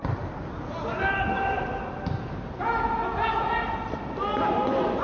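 Footballers shouting calls to one another on the pitch, in long held shouts, with a thud of the ball being kicked.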